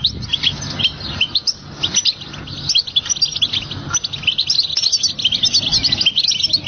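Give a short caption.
European goldfinch singing: a long, fast run of high twittering and chirping notes with hardly a break.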